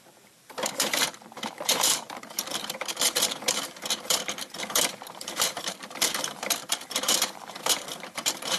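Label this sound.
toy playset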